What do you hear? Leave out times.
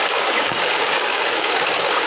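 Natural running water flowing steadily: a constant hiss with small splashes and trickles scattered through it.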